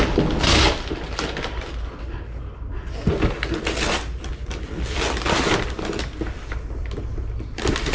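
Irregular light clicks and rustling of things being handled, loudest about half a second in.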